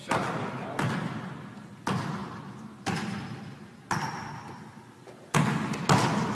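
A basketball thudding in a gym: seven sharp hits, mostly about a second apart, with two close together near the end. Each hit rings out in a long hall echo.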